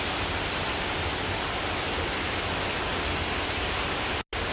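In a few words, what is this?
noise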